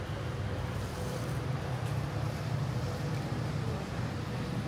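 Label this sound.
engine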